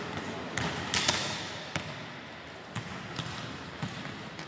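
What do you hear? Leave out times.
Volleyballs being struck by hands and arms and bouncing on a wooden gym floor, giving sharp slaps and thuds at irregular intervals over the general noise of a large hall.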